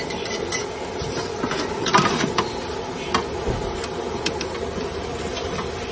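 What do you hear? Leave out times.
Clinks and light knocks of a steel idli tray and utensils being handled.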